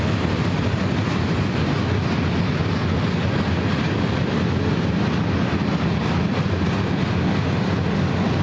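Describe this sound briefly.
Freight cars of a long manifest freight train rolling past at speed: a steady rumble of steel wheels on the rails.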